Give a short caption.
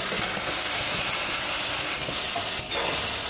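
Automatic tapping machine running, its spindle cutting threads into hex nuts fed on an indexing table, with a steady mechanical clatter.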